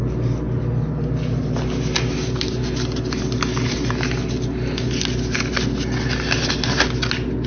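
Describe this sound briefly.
Drink vending machine humming steadily while its bill acceptor whirs as it draws in a dollar bill.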